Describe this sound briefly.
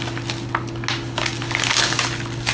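A plastic vacuum-sealer bag crinkles and rustles in irregular bursts as a brisket is slid into it and the bag is handled. A steady low hum runs underneath.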